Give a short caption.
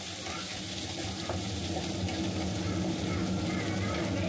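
Shallots, garlic and red chillies sizzling in hot oil in a nonstick frying pan, stirred with a wooden spatula, with scattered light ticks.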